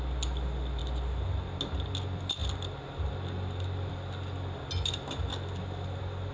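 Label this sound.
tools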